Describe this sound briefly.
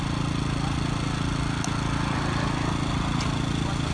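An engine idling steadily, a low even hum, with a few faint light clicks over it.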